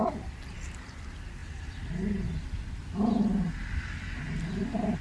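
A dog whining softly in four short calls, each rising and falling, a second or two apart.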